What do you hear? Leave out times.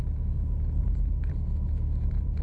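Semi truck's diesel engine running, heard inside the cab as a loud, steady low drone, with a few faint ticks.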